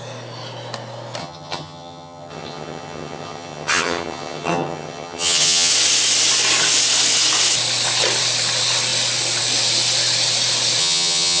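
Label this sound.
running water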